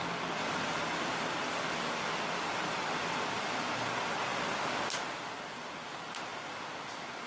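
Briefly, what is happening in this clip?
Steady rushing background noise with a faint low hum.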